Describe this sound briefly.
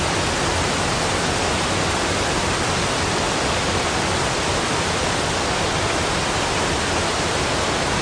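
Steady, unbroken rushing roar of a large waterfall, an even wash of noise with no changes.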